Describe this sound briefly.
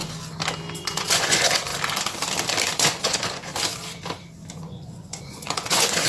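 Flour being scooped by the cupful and poured into a stainless steel mixing bowl: rapid rustling and tapping in three spells, with two short pauses between them.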